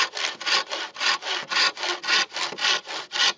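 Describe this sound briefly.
Frame saw cutting through a green bamboo pole in rapid, even back-and-forth strokes.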